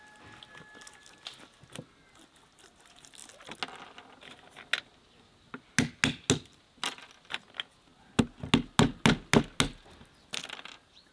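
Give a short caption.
Walnuts being cracked open on a wooden block.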